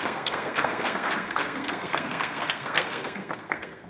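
A small audience applauding, the clapping fading out near the end.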